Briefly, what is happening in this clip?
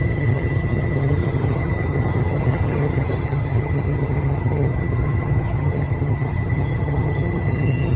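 Double-stack intermodal freight train rolling past: a steady low rumble of wheels on rail, with thin high-pitched wheel squeals coming and going.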